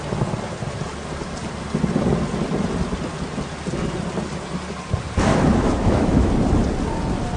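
Heavy rain pouring down with low rolling thunder, which swells louder about five and a half seconds in.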